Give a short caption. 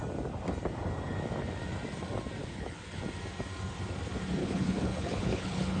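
Kubota DC70 Plus combine harvester's diesel engine running steadily under load as the machine works through mud.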